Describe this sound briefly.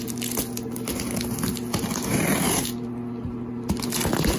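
Scissors slitting packing tape on a cardboard box, with cardboard flaps rustling and scraping and a few sharp clicks and snaps.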